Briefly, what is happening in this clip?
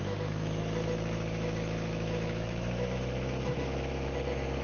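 Large vehicle engine running and revving.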